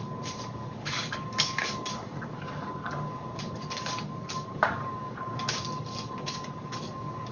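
Crisp baked potato chips rustling and clicking as they are handled in a cast iron skillet, then light ticks and scrapes as cheese crumbles are sprinkled and spooned over them. A faint steady high hum runs underneath.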